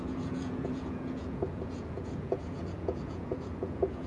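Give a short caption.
Marker pen writing on a whiteboard: the tip rubbing across the board.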